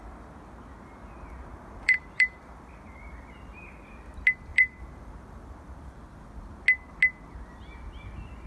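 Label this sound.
clicks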